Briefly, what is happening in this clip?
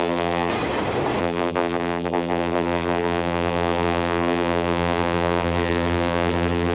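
Double-stack container well cars rolling past close by, a steady rumble and clatter of steel wheels on rail.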